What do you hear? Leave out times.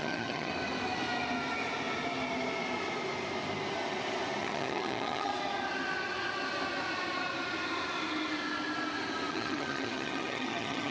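Electric multiple units on mainline track.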